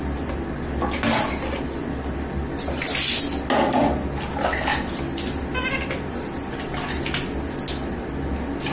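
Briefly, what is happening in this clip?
Water splashing and dripping while a newborn monkey is bathed by hand over a bucket of water.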